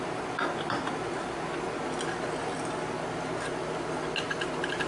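Small metal water pressure gauge being handled and turned over on a wooden workbench: two sharp clicks a fraction of a second apart about half a second in, then a run of faint light ticks near the end.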